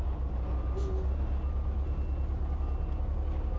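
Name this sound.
garbage truck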